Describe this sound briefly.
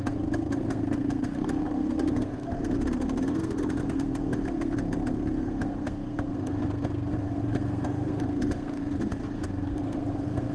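1982 Fantic 240 trials bike's single-cylinder two-stroke engine running at low revs while it picks its way slowly over rocks and dirt, the revs rising and falling briefly a few times as the throttle is worked.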